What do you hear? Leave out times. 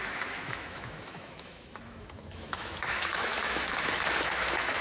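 Audience applauding steadily.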